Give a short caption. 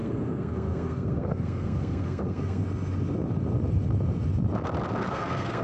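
Motorcycle engine running steadily while riding, with wind noise on the microphone.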